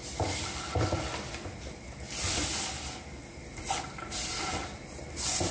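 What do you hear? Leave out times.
Chopped Swiss chard leaves being pushed by hand off a wooden cutting board into a stainless steel mesh colander: soft rustling and scraping of the wet leaves.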